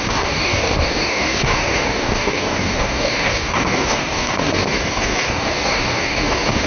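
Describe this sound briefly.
Footsteps of hikers walking on a leaf-covered forest trail.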